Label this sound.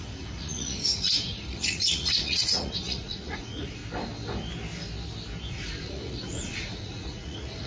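animal calls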